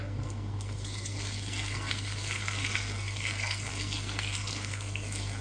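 Water poured in a thin stream into a bowl of dried textured soy chunks, faintly splashing and trickling over them as they are rinsed, starting about half a second in and fading near the end. A steady low hum runs underneath.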